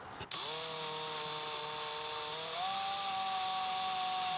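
Makita 18V cordless drill driving a screw into a router's mounting plate. Its motor whine starts suddenly about half a second in and steps up in pitch a little past halfway as the motor speeds up.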